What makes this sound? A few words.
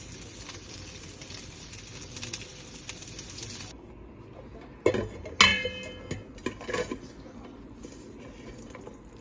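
frying pan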